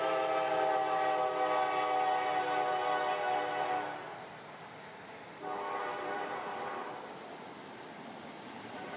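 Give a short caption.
Norfolk Southern diesel locomotive horn sounding a multi-note chord in two long blasts and a short one, the opening of the grade-crossing signal, over the rumble of the approaching train.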